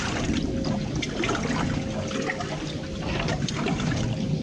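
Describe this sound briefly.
Water splashing and lapping against a fishing boat's hull, with scattered crackles, over a low steady rumble and a faint steady hum.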